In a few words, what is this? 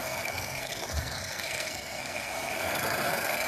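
RC car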